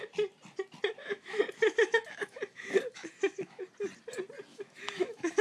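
A person laughing in short, repeated giggles, breaking into a quicker run of laughs near the end.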